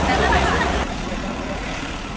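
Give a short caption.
Street ambience: a steady hum of road traffic with some indistinct voices.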